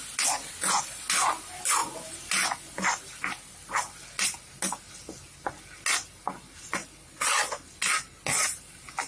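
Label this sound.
spoon stirring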